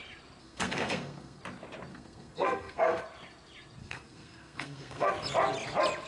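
A dog barking repeatedly: one bark, then a pair, then a run of three.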